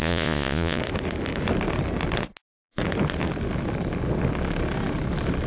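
Wind buffeting the microphone of a small camera mounted on a stunt kite in flight: a dense rumble with rapid crackling pops. The sound drops out completely for about half a second around two and a half seconds in.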